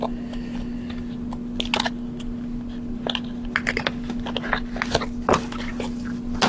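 Hands handling plastic-sleeved trading cards and packaging: scattered small clicks and crinkles, with a steady low hum behind.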